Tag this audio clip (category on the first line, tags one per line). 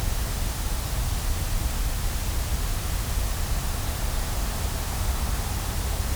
Soundscapes > Nature
nature
field-recording
alice-holt-forest
phenological-recording
meadow
natural-soundscape
soundscape
raspberry-pi